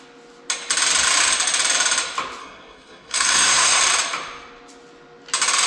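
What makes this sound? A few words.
chain hoist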